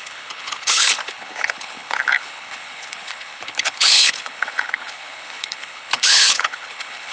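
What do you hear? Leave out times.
Small cordless electric screwdriver driving the radio's mounting screws into the dash.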